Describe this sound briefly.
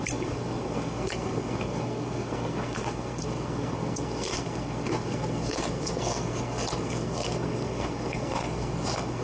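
Close-up chewing of raw gizzard shad (jeon-eo) sashimi, with irregular crisp, crunchy clicks as it is bitten and chewed, over a steady low hum.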